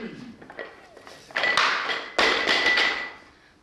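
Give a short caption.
Weightlifter pulling a 95 kg barbell from the floor.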